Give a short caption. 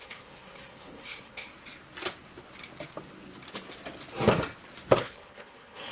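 Small clicks, clinks and rustles of stator lead wires and small tools being handled inside a three-phase pump motor housing during rewinding.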